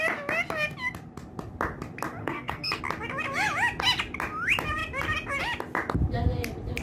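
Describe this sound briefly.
Indian ringneck parakeet chattering and squawking in repeated bursts, with sharp clicks among the calls and short pauses between groups.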